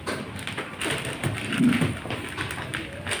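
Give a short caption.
Kitchen handling sounds: a paper packet rustling and being handled, with scattered light clicks and knocks.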